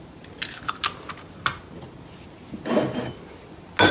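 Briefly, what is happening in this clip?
Raw eggs being cracked against a glass bowl.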